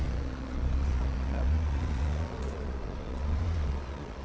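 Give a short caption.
Ford Bronco engine working in low gear as the truck crawls up a rocky ledge, its revs rising and falling in pulses.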